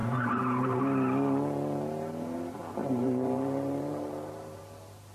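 Four-wheel-drive Mitsubishi rally car's engine running at high revs on a stage. It drops off briefly about two and a half seconds in, as at a gear change, then pulls again and fades as the car drives away.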